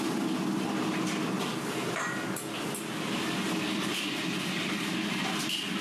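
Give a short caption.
A steady low rumble with many sharp, irregular metallic clanks and knocks over it.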